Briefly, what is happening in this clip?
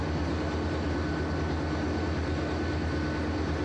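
Ship's engine-room machinery running: a steady low drone with a faint, steady high whine above it.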